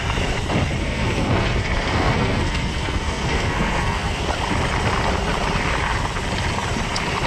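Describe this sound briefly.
Wind rushing over the microphone of a rigid mountain bike's action camera as it rolls down dirt singletrack, with tyre noise and scattered clicks and rattles from the bike over bumps.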